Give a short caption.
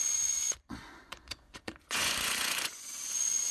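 Cordless impact wrench undoing the crankshaft bearing cap bolts on a Vauxhall 2.0 CDTI diesel engine block.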